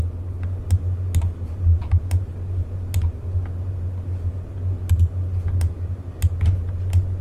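Sparse, irregular clicks from a computer keyboard and mouse, about a dozen in all, with a small cluster around five seconds in, over a steady low hum.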